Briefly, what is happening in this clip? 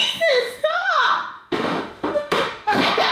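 People talking indoors, with a few sharp knocks.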